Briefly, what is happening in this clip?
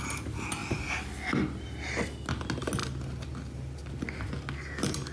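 Small scattered clicks and scrapes of a thin Allen wrench being fitted into the set screw under a chrome towel ring's wall mount, metal tapping on metal.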